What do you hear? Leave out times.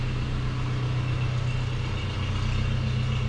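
A Toyota Land Cruiser Prado 150's 2.7-litre four-cylinder petrol engine idling steadily, a low hum that swells and fades a little.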